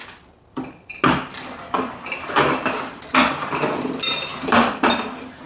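Desk service bells being slid and bumped around on a tabletop: a string of about six knocks and clinks with faint metallic ringing, the loudest about three and a half seconds in.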